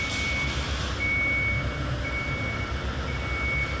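Backup alarm on a piece of construction machinery, sounding four beeps of a single high tone about one a second, over a low, steady engine rumble.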